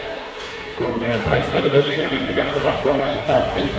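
Indistinct talking and chatter echoing in an indoor basketball arena, with no clear words.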